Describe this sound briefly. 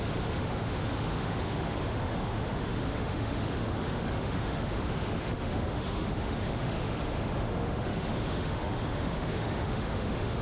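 Walter Minor 4-III four-cylinder inverted inline engine of a Bücker Jungmann biplane running steadily in flight, mixed with heavy wind noise over a wing-mounted microphone.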